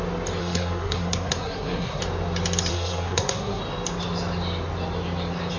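Rotary control knob of a Siemens iQ700 built-in microwave oven being turned, giving a run of light, irregular clicks as it steps the timer setting down. A steady low hum runs underneath.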